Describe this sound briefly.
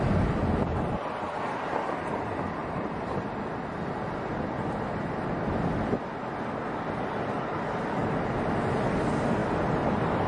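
Steady rush of road and wind noise from a car driving at speed on a highway, with wind buffeting the microphone; the low rumble dips away briefly several times.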